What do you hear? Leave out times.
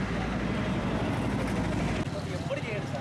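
Indistinct voices talking over roadside traffic noise.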